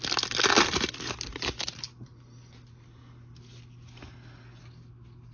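Hockey card pack wrapper being torn open, with loud crinkling that stops about one and a half seconds in.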